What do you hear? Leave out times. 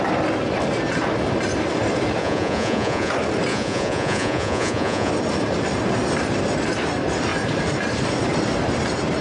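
Freight train of tank wagons rolling past close by: a steady rumble with the clickety-clack of wheels passing over rail joints.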